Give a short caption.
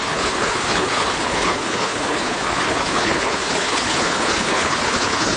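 River water rushing and splashing over a low concrete weir and between rocks: a steady, unbroken rush.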